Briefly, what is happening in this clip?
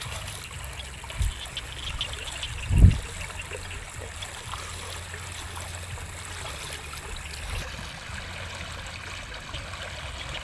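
Muddy floodwater flowing and sloshing around a person wading through a flooded rice field.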